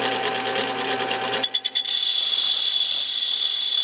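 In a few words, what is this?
metal lathe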